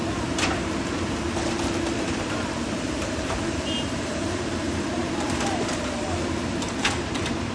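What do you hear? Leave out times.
Diesel engines of hydraulic excavators running steadily, the Komatsu PC200 nearest, with a couple of faint knocks.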